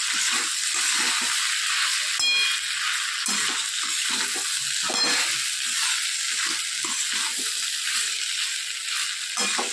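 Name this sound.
frying pan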